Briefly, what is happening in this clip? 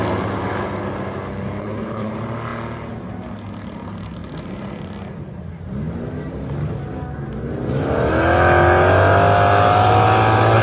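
A pack of autocross race cars accelerating hard on a dirt track, several engines revving up together with rising pitch. The sound fades as the cars pull away.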